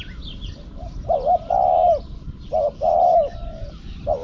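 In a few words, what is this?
dove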